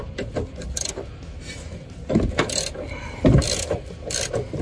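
Hand ratchet wrench clicking in several short bursts as a bolt on the front suspension is worked.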